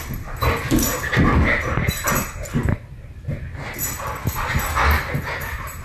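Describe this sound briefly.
A Siberian husky puppy and an adult husky play-wrestling: dog noises and scuffling that come in several bursts with short pauses between.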